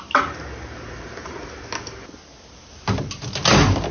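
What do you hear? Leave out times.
A few light clicks.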